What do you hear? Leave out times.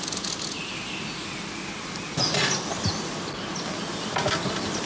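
Honeybees buzzing around open hives, a steady hum.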